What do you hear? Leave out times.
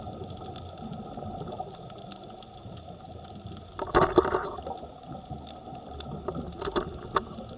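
Underwater sound on a scuba dive.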